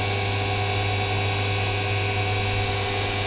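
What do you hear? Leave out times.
CNC vertical milling machine drilling into a 6082 aluminium engine case under flood coolant: a steady hum and whine from the spindle with the spray of coolant, unchanging throughout.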